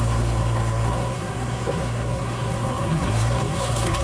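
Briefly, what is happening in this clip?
Diesel engines of a Swaraj 744 FE tractor, a three-cylinder 3136 cc diesel, and a JCB backhoe loader running at low revs close by. The engine note shifts several times, with a few short knocks.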